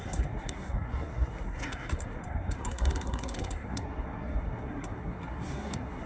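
Steady low rumble with scattered clicks, and a brief run of rapid clicking about two and a half seconds in from a Penn Authority 5500 spinning reel under load from a hooked catfish.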